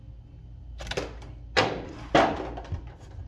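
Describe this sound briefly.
Clear plastic packaging tray from a trading-card collection box being handled.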